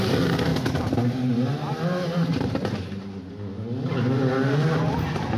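Rally car engine revving hard, its pitch climbing and dropping again and again as it accelerates across the stage. It fades briefly about three seconds in, then revs up once more.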